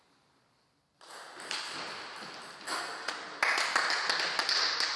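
Table tennis ball ticks during a short rally, then, about three and a half seconds in, a louder stretch of noise with many sharp, irregular knocks once the point is over.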